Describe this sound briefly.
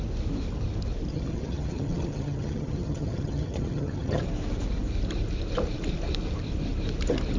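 Steady low rumble aboard a small aluminium boat, wind on the microphone and water against the hull.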